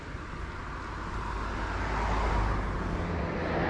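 A road vehicle passing by, its noise swelling to a peak a little past halfway and then fading, over a low rumble.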